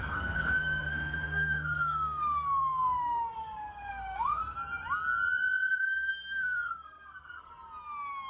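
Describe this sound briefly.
Police car sirens from a passing convoy of cruisers, many wailing at once in overlapping rising-and-falling sweeps.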